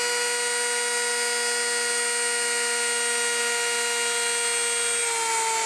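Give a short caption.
Dremel rotary tool in a drill press stand starting up and running at a steady high whine while a very small bit drills holes through copper-clad circuit board. A few times the pitch sags slightly as the bit cuts into the board.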